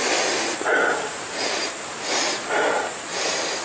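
A person sniffing several times in short, faint breaths close to the microphone, smelling a rotted neungi mushroom.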